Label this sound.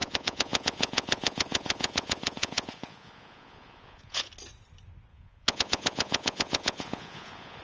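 machine gun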